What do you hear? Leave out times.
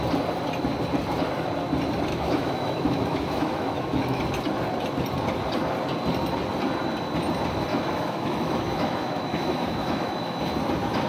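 DP-DNW-1 electric welded wire mesh machine running, its welding and mesh-feeding mechanism making a steady, rapid mechanical clatter with a thin steady high whine over it.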